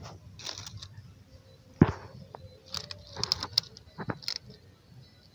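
Dry leaf litter crackling and rustling in short scattered bursts, with one sharp knock about two seconds in and a cluster of bright crackles a second later.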